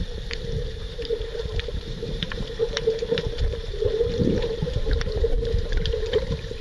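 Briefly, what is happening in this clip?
Underwater sound picked up by a camera held below the surface while snorkeling: a dense low rumble of moving water with a steady hum running through it and scattered small clicks.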